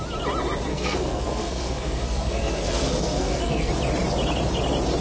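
Outdoor ambience: a steady low background rumble with a few faint bird chirps, one near the start and a short run about three seconds in.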